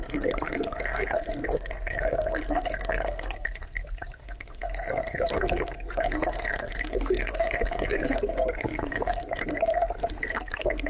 Handmade "stick" contact microphone on the wooden remains of abandoned watermill
Utenos rajono savivaldybė, Utenos apskritis, Lietuva, 5 July 2022, 15:05